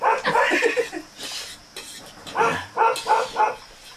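A dog barking in short bursts: a cluster in the first second, then a quick run of about four barks past the middle.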